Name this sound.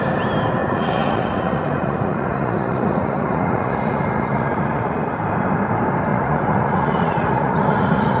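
bird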